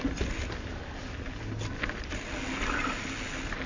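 Mountain bike riding along a rough dirt singletrack: steady rumble of tyres and wind on the bike-mounted camera's microphone, with scattered knocks and rattles from the bike. There is a brief hiss in the second half.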